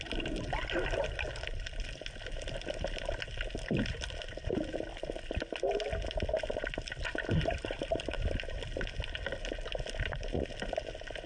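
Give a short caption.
Muffled rushing and sloshing of water heard from inside the sea, with many scattered faint clicks and a few louder knocks.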